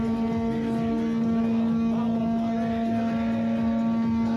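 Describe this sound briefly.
Large farm tractor pulling a parade float running close by.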